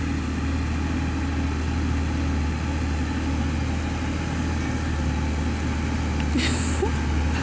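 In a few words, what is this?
tractor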